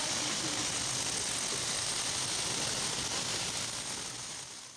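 Narrow-gauge forest train running: steady rumble and rattle of the carriage on the track with the locomotive ahead, fading out near the end.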